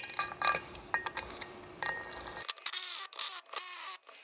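Steel bolts clinking against the aluminum steering knuckle and wheel bearing as new 18 mm bolts are set in by hand. About two and a half seconds in, a Milwaukee Fuel cordless driver starts whirring as it runs the bolts in.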